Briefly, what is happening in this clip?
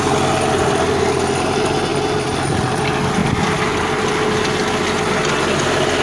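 Sonalika GardenTrac mini tractor's diesel engine running steadily under load while it drives a rear-mounted rotary tiller through the soil.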